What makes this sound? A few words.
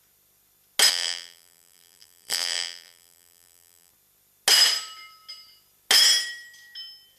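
pistol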